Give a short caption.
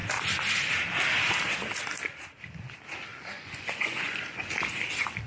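Footsteps pushing through dense undergrowth, with twigs and branches rustling and cracking against clothing in irregular bursts.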